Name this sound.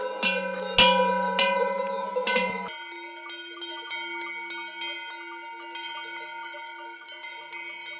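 cowbell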